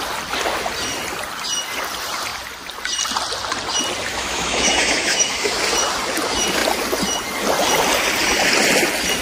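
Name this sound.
sea waves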